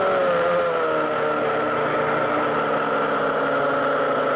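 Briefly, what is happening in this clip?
A drone's motors and propellers whine steadily, heard close from the camera it carries.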